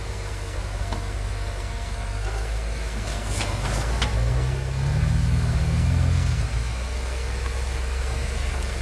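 Hummer H3 engine running at low revs while rock crawling, with a few sharp knocks about three and a half seconds in, then a brief rise in revs that settles back down a couple of seconds later.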